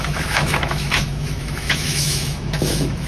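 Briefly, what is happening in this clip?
Scissors cutting through a sheet of paper pattern along a curve: irregular crisp snips with paper rustling as the sheet is moved, over a low steady hum.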